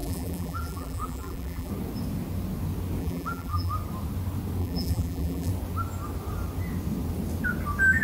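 Wild birds singing faintly in the forest: a short phrase of a few descending notes repeated about every two and a half seconds, a louder fluty phrase near the end, and small high chirps, over a steady low background rumble.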